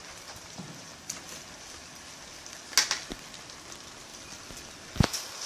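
Steady rain falling on wet concrete and a puddle. Two loud, sharp impacts come about three seconds in and near the end, with a fainter one about a second in.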